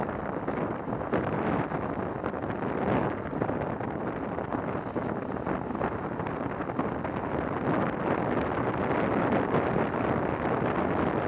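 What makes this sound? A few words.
wind noise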